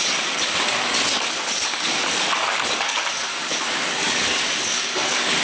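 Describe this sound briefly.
Automatic blister-sealing and cartoning machine running: a steady, loud mechanical clatter made of many quick small clicks and rattles.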